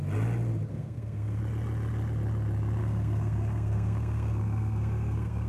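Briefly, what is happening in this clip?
2001 Dodge Viper GTS's 8.0-litre V10 cold-starting.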